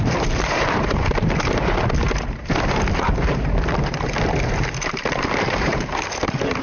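A car crashing, heard from inside the cabin: loud rushing and rumbling, thick with crackling and clattering as glass and debris fly about, easing off near the end.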